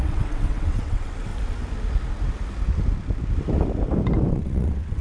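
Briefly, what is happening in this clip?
Electric mountain bike's disc brakes squealing on and off, a steady high howl, as the rider brakes down a steep cobbled lane.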